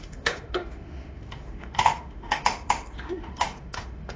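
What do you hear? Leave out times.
A dozen or so faint, sharp clicks and taps at irregular intervals, small handling noises.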